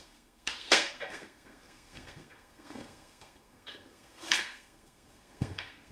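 Scattered handling sounds at an office desk as a person settles in: a sharp clatter about half a second in, a rustle later, and two low thumps near the end.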